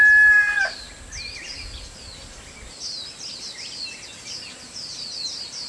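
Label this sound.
chicken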